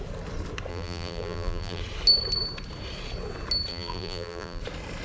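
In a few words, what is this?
cow bell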